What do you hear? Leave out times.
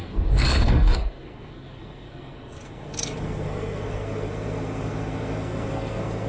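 Car driving along a road.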